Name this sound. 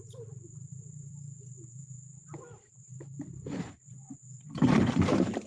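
insects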